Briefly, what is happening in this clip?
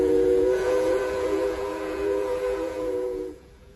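Steam locomotive's chime whistle blowing a three-note chord.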